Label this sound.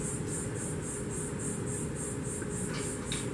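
insect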